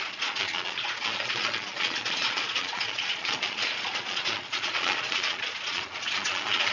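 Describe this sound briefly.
Heavy hail with rain falling on a wet concrete floor: a loud, dense, steady patter of many small hailstone impacts.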